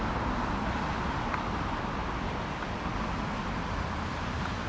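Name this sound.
ambient noise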